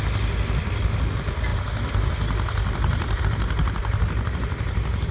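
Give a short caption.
Small farm tractor diesel, a T-25, running steadily as it tows a finger-wheel hay rake.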